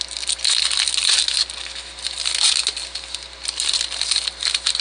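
Crinkly plastic wrapper of a Prestige basketball card pack being torn open and peeled off the cards, in irregular crackling bursts, the sharpest about a second in.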